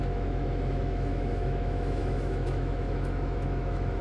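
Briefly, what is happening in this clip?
Steady machine hum, deep and even, with a constant mid-pitched whine over a hiss of running air.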